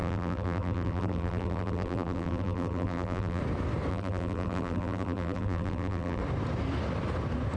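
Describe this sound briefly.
Motorcycle engine revving hard as the bike is ridden fast, its pitch rising and falling with the throttle, under a steady rush of wind.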